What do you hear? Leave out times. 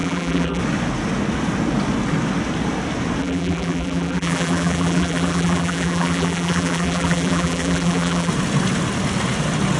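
Steady splashing and trickling of water from a tiered stone courtyard fountain.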